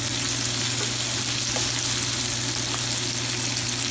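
Chopped onion, garlic, tomato and serrano pepper sautéing in olive oil in a pan: a steady sizzle with small scattered crackles, over a low steady hum.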